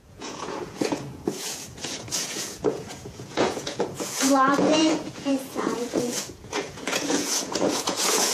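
Cardboard and clear plastic toy packaging being opened and handled by hand: irregular rustling, crinkling and scraping with a few sharp clicks. A brief child's vocal sound comes about four and a half seconds in.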